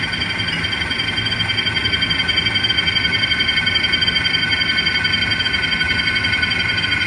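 Model RS1 diesel locomotive creeping along at low speed: a steady engine drone with a fast, even throb and several constant whining tones.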